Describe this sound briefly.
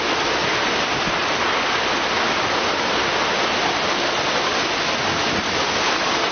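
Violent storm wind and heavy driving rain, a steady loud rush, with gusts buffeting the microphone.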